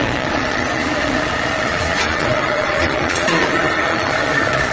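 Can-production line machinery with a conveyor belt running steadily with a hum. A cluster of sharp clanks comes between about two and three and a half seconds in.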